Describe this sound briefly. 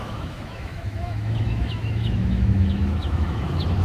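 Street traffic: vehicle engines and tyres give a steady low rumble.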